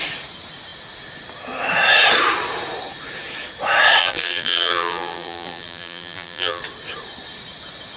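A person blowing out breath forcefully twice, long breathy whooshes about a second each, with a few sharp clicks around them.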